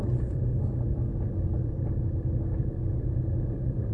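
Steady low rumble of a car driving slowly, heard from inside the cabin, with a faint steady engine hum.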